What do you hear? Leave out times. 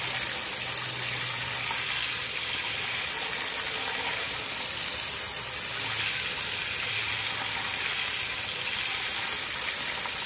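Water from a hose spraying onto a greasy metal engine valve cover and the tile floor, rinsing off the degreaser and loosened grease.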